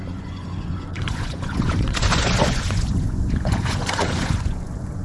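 A hooked bonefish thrashing and splashing at the water's surface beside the kayak. The splashing is irregular, starting about a second in and easing off near the end.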